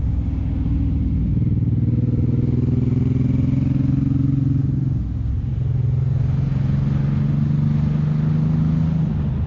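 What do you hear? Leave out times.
Suzuki M109R's 1783 cc V-twin engine running under way, its pitch rising and dipping several times with throttle and gear changes.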